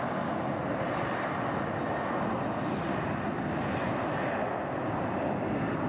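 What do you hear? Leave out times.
Airbus A320 jet engines running on the ground, a loud steady rushing roar that swells and eases a few times.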